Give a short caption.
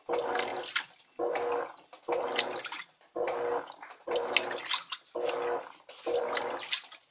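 Electrolux Turbo Economia 12 kg (LTE 12) top-load washing machine in its agitation stage with a load of microfibre blankets.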